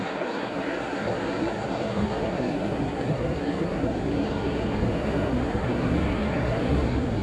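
The Boeing 787-8's twin GEnx-1B turbofan engines running at taxi power: a steady jet rumble with a faint whine. It grows gradually louder as the aircraft taxis round toward the microphone.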